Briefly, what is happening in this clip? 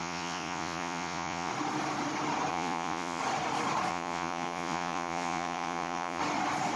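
MTR M-Train electric multiple unit running through a tunnel, heard from inside the car.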